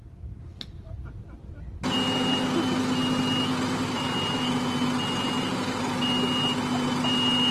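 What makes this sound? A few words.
reversing alarm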